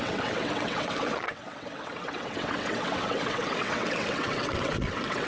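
Creek water trickling and running over rocks, a steady rushing hiss. A brief loud rustle cuts in about one and a half seconds in, and a low thump comes about four and a half seconds in.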